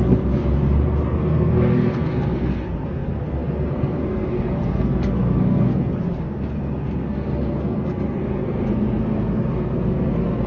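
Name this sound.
truck engine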